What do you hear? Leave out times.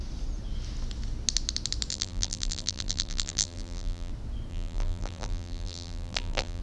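Soft rubbing of fingers on a plastic mannequin face.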